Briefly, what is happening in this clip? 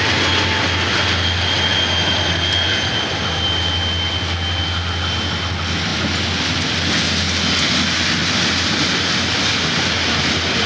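CSX diesel-electric freight locomotives passing close by.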